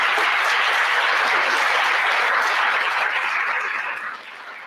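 Audience applauding, a steady clapping that dies away over the last second or so.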